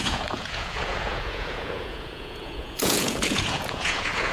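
A single rifle shot about three seconds in, with a long rolling echo. The echo of an earlier shot is fading at the start, under a few faint clicks.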